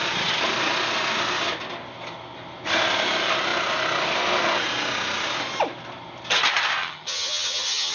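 Hand-held power cutting tool cutting through the steel of a 1967 Porsche 911 rear fender panel to trim it. It runs in loud runs, stops for about a second around two seconds in and briefly again near the middle, then carries on with a wavering pitch.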